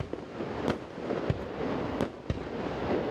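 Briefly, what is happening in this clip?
Fireworks display: a dense string of sharp bangs and crackles.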